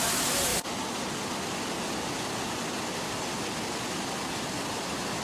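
Loud white-noise rush of a waterfall that cuts off abruptly about half a second in. It is replaced by a steadier, slightly quieter rush of river rapids.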